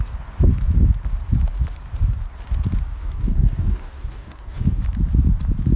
Foerstrova, Brno-Žabovřesky, Česko - sounds of nature